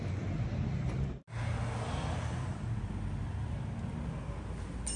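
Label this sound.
ambient noise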